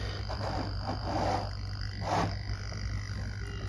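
Small servos of a solar tracker's pan-tilt mount making a few short, faint buzzes as the tracker is switched on and starts adjusting, the loudest a little past halfway, over a low steady hum.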